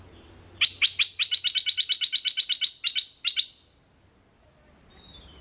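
A bulbul giving a fast chattering call of about twenty sharp notes, roughly eight a second, starting about half a second in and lasting nearly three seconds. A short, faint descending whistle follows near the end.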